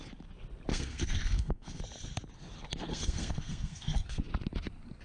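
Irregular knocks, clicks and rustling from the camera being handled and turned close to the microphone, with the angler shifting about in a boat while fighting a hooked fish.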